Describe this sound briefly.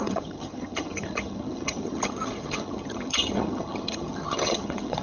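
Crunchy Nutri-Grain cereal being chewed, with a plastic spoon clicking and scraping in a plastic cup as pieces are scooped up. Scattered sharp clicks.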